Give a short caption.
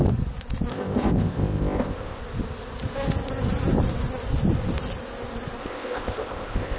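Honeybees buzzing in numbers at a hive entrance: a steady hum, with frequent louder swells as single bees fly close past.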